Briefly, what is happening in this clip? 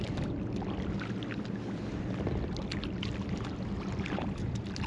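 Wind buffeting the microphone and small waves lapping around an inflatable float tube, with a few short splashes along the way.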